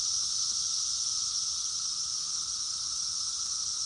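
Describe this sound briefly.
Dense chorus of Brood X periodical cicadas, the males calling all together at peak emergence.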